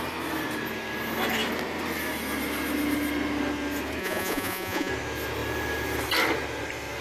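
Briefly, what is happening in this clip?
Lorry engine running a truck-mounted hydraulic loader crane as it unloads concrete blocks.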